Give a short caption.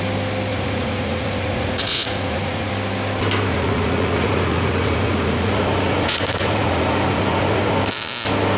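MIG welder laying short tack welds on thin sheet steel.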